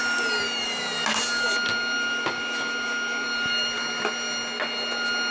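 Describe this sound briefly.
Table saw running steadily with a constant motor whine while white melamine sheets are fed through it and cut, with a few sharp knocks along the way.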